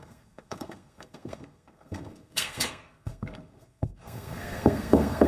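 Four knuckle knocks on a wooden door, evenly spaced and the loudest sounds here, coming about five seconds in. Before them there is a scatter of soft clicks and rustles.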